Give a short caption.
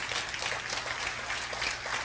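Audience applauding: many people clapping at once. It starts suddenly and keeps up at a steady level.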